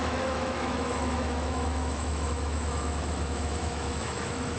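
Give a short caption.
BNSF freight train approaching and passing at speed behind GE wide-cab diesel locomotives.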